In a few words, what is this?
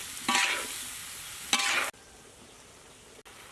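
stir-frying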